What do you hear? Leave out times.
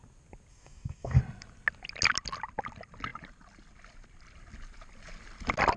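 Underwater sound picked up through a diving camera's housing.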